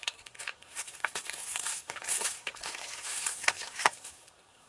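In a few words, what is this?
plastic wrap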